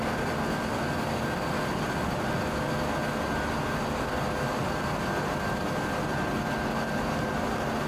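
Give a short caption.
Steady outdoor background noise: an even low rumble with a faint steady hum.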